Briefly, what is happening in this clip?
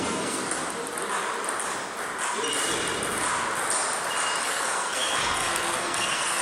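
Table tennis play in a large hall: a celluloid ball clicking off bats and the table in rallies, over the steady noise of the hall and other tables.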